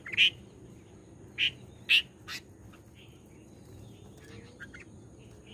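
Red-vented bulbuls giving short calls one at a time, the loudest within the first two and a half seconds and fainter ones after.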